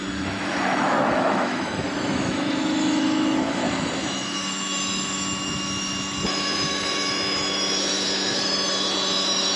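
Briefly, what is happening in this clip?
Honda all-wheel-drive truck's V6 engine working up a steep rocky hill, over a steady hum throughout.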